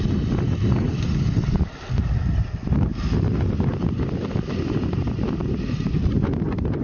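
Wind buffeting the microphone: a loud, steady low rumble that dips briefly about one and a half seconds in.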